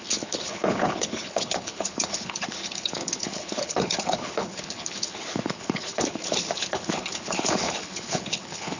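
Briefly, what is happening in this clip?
Bull terrier chewing a raw moose bone: irregular gnawing.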